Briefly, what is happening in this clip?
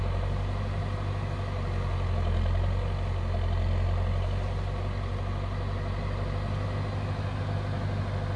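Escorts backhoe loader's diesel engine running steadily while its backhoe arm works, the level swelling and dipping a little from time to time.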